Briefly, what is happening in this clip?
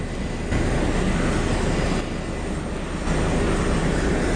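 Jet airliner engines running, a steady loud rush of engine noise with several abrupt jumps in level.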